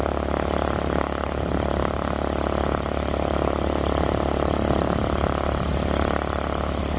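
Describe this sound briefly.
A 1976 Cessna 150M's Continental O-200 four-cylinder piston engine idling steadily, its propeller turning, with the aircraft standing still.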